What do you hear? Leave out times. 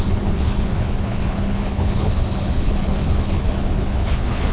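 Air compressor motor running steadily with a low hum, switched on to supply the pneumatic brad nailer.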